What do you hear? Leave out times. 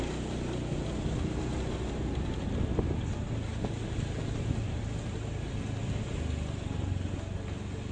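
Motorcycle engine running steadily as it rides along, with wind buffeting the microphone.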